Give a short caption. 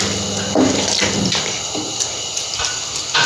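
Wooden spoon stirring grated carrots simmering in milk in a large metal pot.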